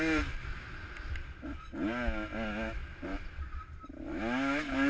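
150 cc dirt bike engine revving up and down as the rider accelerates and backs off on a slippery trail. The pitch climbs at the start, drops, climbs again about two seconds in and holds, dips around three to four seconds, then rises once more near the end.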